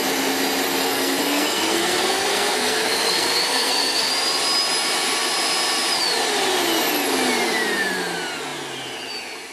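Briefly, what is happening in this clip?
Miele S7 upright vacuum cleaner's motor running.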